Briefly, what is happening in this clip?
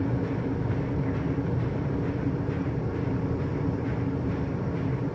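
Gas furnace running with a steady low hum over a rushing sound, from the newly replaced inducer motor and the lit burners.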